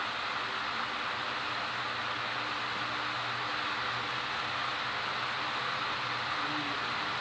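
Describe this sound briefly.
Steady faint hiss with a low hum underneath: room tone, with nothing else happening.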